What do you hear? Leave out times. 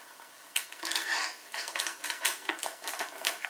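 Hard plastic clicks and light clatter from a 1/10-scale RC pickup truck's body and chassis being handled and turned over.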